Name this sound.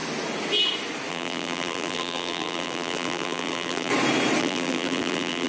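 traffic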